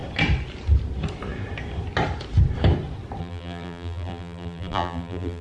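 Metal slip-on tub spout being slid and twisted onto its pipe at a tiled wall, giving a handful of light clicks and knocks spread out at irregular intervals.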